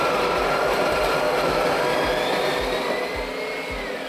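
Wilfa electric burr coffee grinder running, grinding a dose of coffee beans fine for Aeropress. Its motor whine creeps slowly higher in pitch, then about four seconds in the motor switches off and the whine starts to fall as it spins down.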